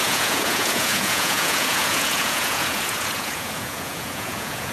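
Sea waves breaking and washing over a rocky shore, loudest about a second in and then easing off as the water draws back.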